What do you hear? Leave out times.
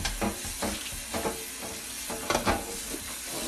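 Tap water running into a saucepan in a stainless steel sink while the pot is scrubbed with a sponge.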